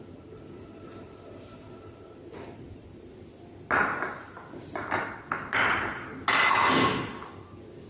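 Small ceramic bowls knocked and set down on a marble tabletop: quiet for the first half, then about five sharp clinks with short ringing tails from about halfway on.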